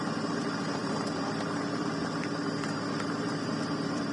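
Aircraft turbine machinery running steadily: an even rushing noise over a low hum.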